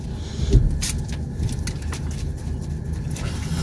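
Low steady rumble of a car idling, heard from inside the cabin. A sharp click comes right at the start, a heavier thump just under a second in, and a few lighter clicks follow.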